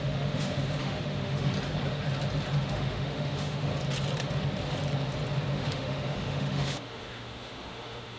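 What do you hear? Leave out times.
Metal tongs clicking and scraping as whole fried chickens are lifted and stacked on a steel wire rack, over a steady low machine hum.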